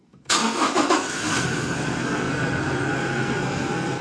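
A car engine starting about half a second in, with a short burst as it catches, then settling into a steady idle.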